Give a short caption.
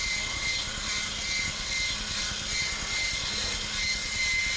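Small electric gear motor running steadily with a thin, high whine, driving the model lowboy trailer's gooseneck lift mechanism.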